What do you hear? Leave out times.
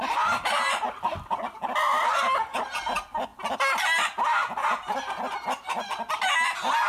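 A flock of chooks and roosters squawking and clucking in a continuous, agitated chorus, with roosters calling among them.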